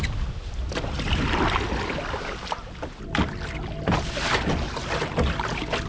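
Kayak paddle strokes: a double-bladed paddle dipping and splashing in lake water with irregular knocks, while wind buffets the microphone with a low rumble.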